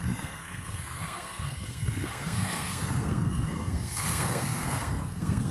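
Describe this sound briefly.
Wind buffeting the microphone in a loud, uneven low rumble, with small sea waves washing onto the sand.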